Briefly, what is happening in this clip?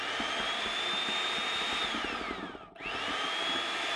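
Electric hand mixer with wire beaters running in cake batter in a glass bowl.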